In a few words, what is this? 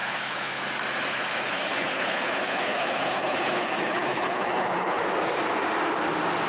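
surf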